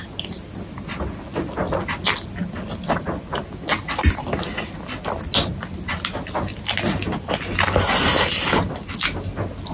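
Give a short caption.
Close eating sounds: a person chewing and smacking mouthfuls of black bean noodles and fried egg.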